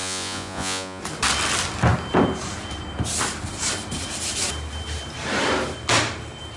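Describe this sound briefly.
Wooden rolling pin rolling out somsa dough on a wooden worktable: a steady rubbing for roughly the first two-thirds, with knocks and taps as dough is pressed and handled.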